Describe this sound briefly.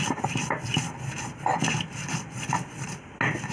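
Stone roller scraping back and forth on a flat grinding stone (sil-batta), crushing sliced onions into paste.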